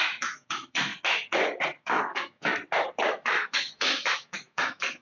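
Hands patting lightly along a bare lower leg in a self-massage tapping routine, a quick, even run of slaps, about four a second.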